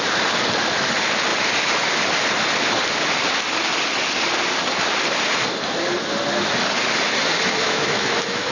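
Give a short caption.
Steady rushing wind and road noise on a bicycle-mounted camera's microphone, sped up eightfold, with faint gliding chirps and a few brief clicks.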